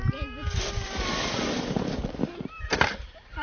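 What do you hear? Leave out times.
A cat meowing several times in short, high, arching calls, with a few sharp thuds from digging in dry soil.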